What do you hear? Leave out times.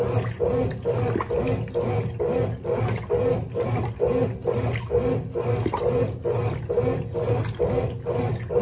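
A 1992 Brastemp Baby Mondial 4 kg top-loading washing machine agitating a load of clothes in water.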